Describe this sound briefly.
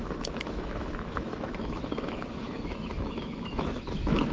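Mountain bike riding down a dirt and rock trail: tyres rolling over the ground with a steady rumble, and the bike rattling with scattered sharp clicks and knocks.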